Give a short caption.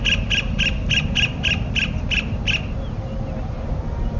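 Kingfisher calling.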